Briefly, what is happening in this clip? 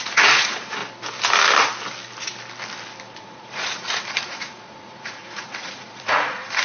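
Plastic cling wrap crinkling and rustling in irregular bursts as it is handled and pressed into a glass dish to line it.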